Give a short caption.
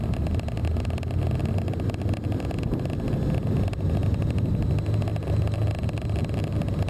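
Motorcycle engine running steadily under way, its pitch drifting a little, heard from a bike-mounted camera with constant wind and road noise.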